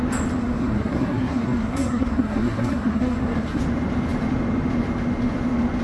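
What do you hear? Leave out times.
A London Underground S7 stock train heard from inside the carriage: a steady hum over even noise, with a few faint clicks and rattles.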